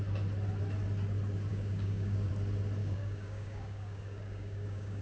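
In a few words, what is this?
kitchen machinery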